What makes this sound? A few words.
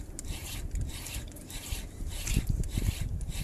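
fishing reel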